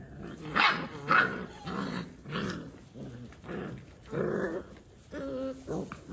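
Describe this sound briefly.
Kangal puppies play-fighting.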